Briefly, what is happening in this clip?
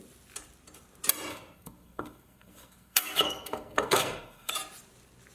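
Rusty pressed-steel Tonka toy truck body parts clinking, knocking and scraping as they are handled on a wooden bench.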